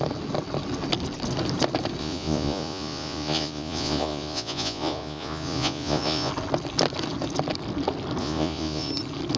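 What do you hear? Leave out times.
Mountain bike ridden fast over a rough dirt trail: tyres rolling on packed dirt and loose stones, with frequent clicks and rattles from the bike over bumps, and wind on the microphone.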